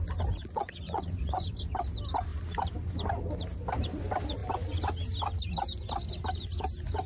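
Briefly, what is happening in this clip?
Mother hen clucking to her chicks in quick, closely repeated clucks.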